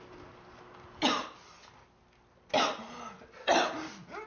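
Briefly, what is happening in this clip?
A person coughing: four sharp coughs.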